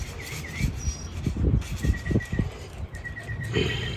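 A small bird chirping in quick runs of short, even notes, three runs in a few seconds, over low uneven thumping and rustle.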